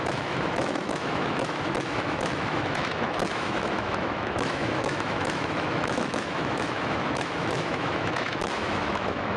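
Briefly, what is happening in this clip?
Daytime fireworks barrage.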